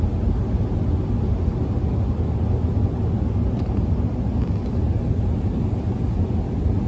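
Wind buffeting the microphone: a steady low rumble.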